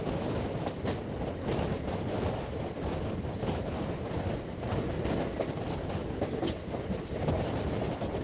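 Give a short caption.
Indian Railways express train running along the track: a steady, loud rumble of wheels on rails.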